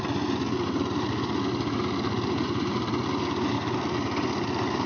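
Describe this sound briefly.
Small engine of a walk-behind power tiller running steadily while its front reaper attachment cuts standing wheat.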